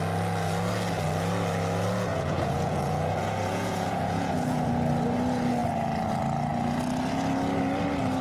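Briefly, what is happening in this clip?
A lifted pickup mud truck's engine is revving hard as it churns through a mud pit on big mud tires. The pitch rises and falls over and over.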